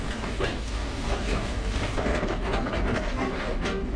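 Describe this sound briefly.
Volvo EC140 excavator's diesel engine running steadily under load, with frequent clanks and knocks from the machine's bucket and tracks as it works through rock.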